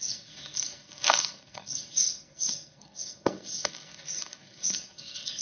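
Wet, dusty charcoal squeezed and crumbled by hand in foamy water: a run of gritty crumbling and squishing sounds, about two a second. Two sharper knocks stand out, one about a second in and the loudest about three seconds in.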